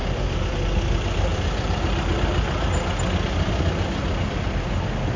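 Steady low rumble of a car engine and street traffic as a car drives past close by.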